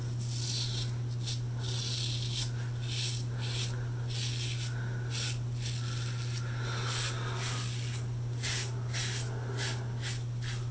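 GEM Pushbutton single-edge safety razor scraping through lathered stubble in a run of short, faint rasping strokes, over a low steady hum.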